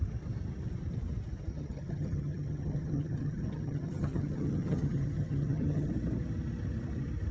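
Boat motor running slowly, a steady low rumble, with a single thump about four and a half seconds in.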